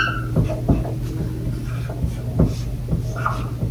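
Dry-erase marker writing on a whiteboard: short scratchy strokes and taps with a few brief high squeaks, loudest about the first second.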